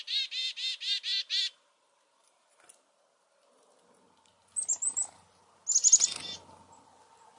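Red squirrel chattering: a fast, even run of high notes, several a second, lasting about two seconds. After a pause come two short bursts of very high squeaky calls, about four and a half and five and a half seconds in.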